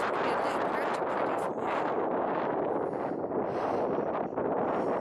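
Strong wind buffeting the microphone, a steady, loud rushing roar.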